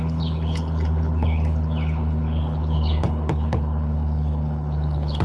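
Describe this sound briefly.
Small birds chirping again and again over a steady low, engine-like hum.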